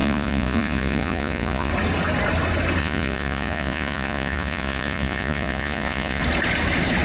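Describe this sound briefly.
Water trickling and running steadily over a shallow reflecting-pool fountain.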